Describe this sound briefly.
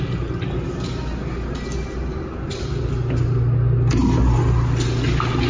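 Urinal flushed by a manual chrome flushometer.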